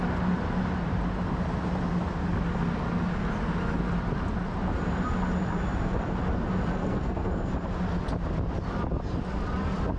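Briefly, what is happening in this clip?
Steady road and vehicle noise on the move, with a low, even hum underneath and a few faint clicks.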